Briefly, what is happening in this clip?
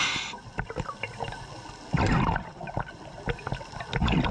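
Scuba diver breathing through a regulator underwater.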